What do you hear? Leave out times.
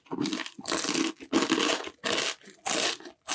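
Close-up crunching and chewing of crispy deep-fried battered pork (tangsuyuk): a dense, irregular series of loud crisp crunches mixed with wet chewing.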